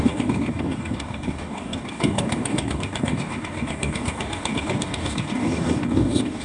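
Fishing boat's engine running steadily, with a fast, even ticking over a low rumble.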